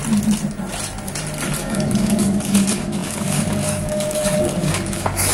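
Thin plastic wrapping crinkling and rustling as parts are handled in a cardboard box, with a louder crinkle about five seconds in.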